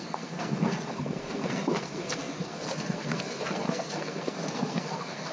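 Small waves lapping against a rocky shore, with wind on the microphone and a few faint ticks.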